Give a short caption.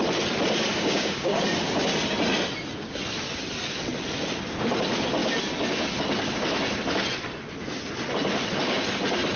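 Mixed freight train's cars rolling past close by, steel wheels running on the rails.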